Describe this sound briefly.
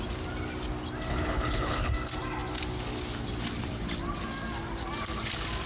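Pruning shears snipping tea-bush branches: several sharp clicks.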